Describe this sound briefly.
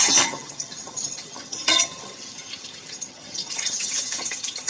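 Chebureki frying in hot oil in a metal pan, sizzling, with forks clinking on the pan as a pastry is turned.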